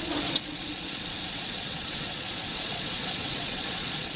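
A Mars metal lathe running with a high-speed-steel parting tool cutting into a 75 mm aluminium bar: a steady high-pitched whine over the machine's running noise, with a short click about half a second in.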